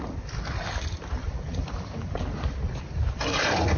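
A shovel scraping and scooping wet concrete on the wooden bed of a tractor trailer, with a louder rough scrape about three and a half seconds in.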